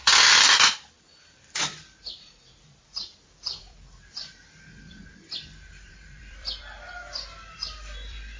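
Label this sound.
plastic wrapping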